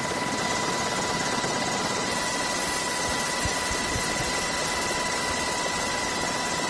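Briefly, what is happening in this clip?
Steady helicopter noise heard from aboard the aircraft: an even rushing hiss with several steady high whines, its tone shifting slightly a few times.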